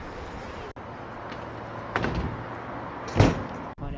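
Freestyle scooter wheels rolling on asphalt as a low steady rumble, with a sharp knock about halfway through and a louder clack near the end as the scooter takes off over the funbox.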